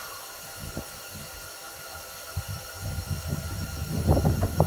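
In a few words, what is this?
wind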